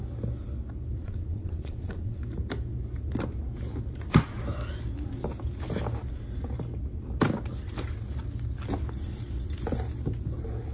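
Clicks, knocks and rustles of a large cardboard couch box and its packaging being handled and opened, with two sharper knocks about four and a half and seven and a half seconds in, over a steady low hum.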